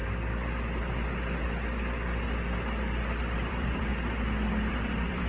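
3D brand Aero Master industrial ceiling fan running steadily: a constant whoosh of air from the blades over a low, steady hum.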